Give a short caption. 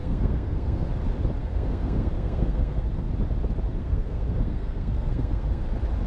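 Wind buffeting the microphone of a car-mounted GoPro while the car is driving, mixed with low road and tyre rumble.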